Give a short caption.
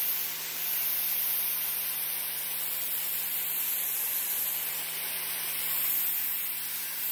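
Sun Joe SPX3000 electric pressure washer running, its 14.5-amp motor and pump humming steadily under the loud hiss of a 15-degree water jet blasting grime off a concrete sidewalk.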